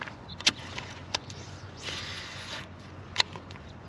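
A baitcasting rod and reel being handled: three sharp clicks and a short rush of noise about two seconds in, over a faint low steady hum.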